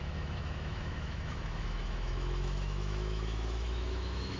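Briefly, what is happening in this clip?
Cummins ISX diesel of a 2008 Kenworth W900L, heard from inside the cab, pulling the truck away and working up through the gears.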